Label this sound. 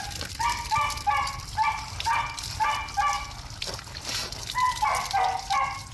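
dog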